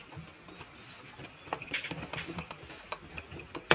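Hands handling a plastic Kindi Kids toy fridge: faint scattered taps and rubbing, then one sharp plastic click near the end as the doors are pressed to open.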